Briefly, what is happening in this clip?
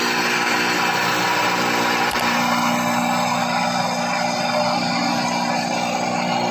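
B Coffee Co. Freshman capsule espresso machine's pump buzzing steadily through its first rinse cycle, with hot water running into a glass mug.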